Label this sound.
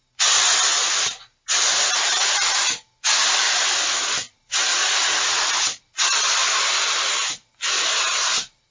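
spray gun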